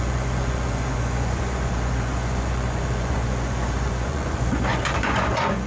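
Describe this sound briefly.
Case N Series backhoe loader's diesel engine running steadily under load while the backhoe digs, with scattered clanks and knocks from the bucket and stones.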